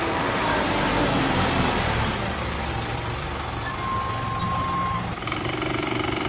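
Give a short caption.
A small city minibus pulling up and driving on.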